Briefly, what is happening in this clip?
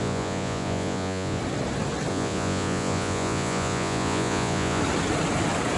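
Creek water rushing and cascading over rocks close to the microphone.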